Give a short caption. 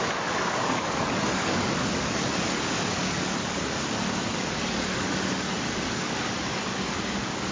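Strong storm wind rushing through tree foliage and buffeting the microphone: a loud, steady rush of noise.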